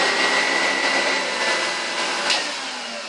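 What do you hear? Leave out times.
Numatic Henry cylinder vacuum cleaner running with a turbo brush head, sucking as it passes over carpet.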